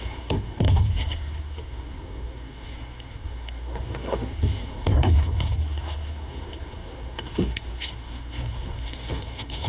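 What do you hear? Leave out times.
Scattered small clicks and knocks of hands and wire strippers working on the air handler's blower wire leads.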